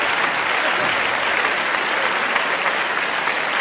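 Audience applauding, a dense, steady clapping that neither builds nor fades.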